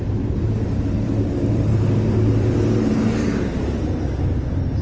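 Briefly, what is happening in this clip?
Slow, jammed street traffic heard from a motorcycle: a steady low engine rumble from the bike and the jeepneys alongside.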